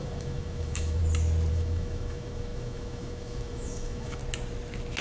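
A few small metallic clicks of pliers working thin wire as it is twisted tight, then a louder clack near the end, over a faint steady hum.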